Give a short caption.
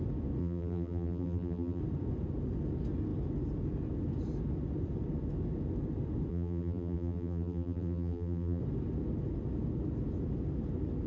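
Cabin noise inside an Airbus A321neo with its Pratt & Whitney PW1100G geared turbofans running: a steady, deep drone of engines and airflow, with a faint steady whine over it and no change in level.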